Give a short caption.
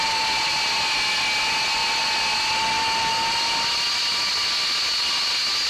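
FPV quadcopter's brushless motors and propellers whining steadily in flight, heard from on board over a hiss of wind.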